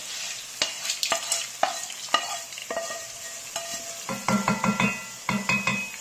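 Mutton sizzling as it fries in a pan while roasted whole spices (dried red chillies, coriander seeds, bay leaves) are tipped in from a bowl, with a scatter of sharp clicks as they drop. Near the end comes a quick run of loud, ringing knocks as the last spices are tapped out into the pan.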